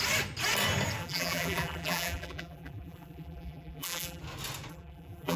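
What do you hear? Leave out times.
Short runs of a power driver turning 8 mm bolts on a snowblower's plastic engine shroud.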